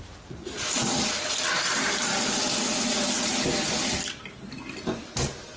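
Bathroom tap running into a sink for about three and a half seconds, then shut off. A single sharp click comes about a second later.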